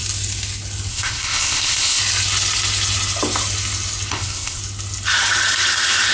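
Hot coconut-oil tempering of mustard seeds, urad dal, curry leaves and dried red chillies sizzling as it is poured onto coconut chutney. Two light clicks of a spoon against the pan come midway. The sizzling grows much louder near five and a half seconds in as the pan is scraped out onto the chutney.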